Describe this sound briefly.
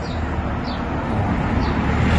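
A car passing on the road.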